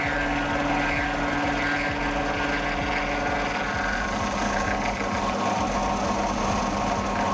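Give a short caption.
Knee-type milling machine running steadily.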